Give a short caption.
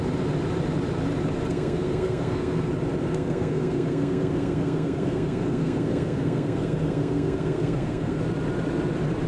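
A tractor engine running steadily under load.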